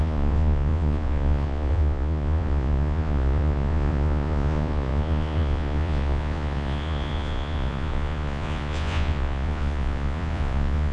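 Continuous low rumble of road traffic from the elevated expressways overhead, steady throughout.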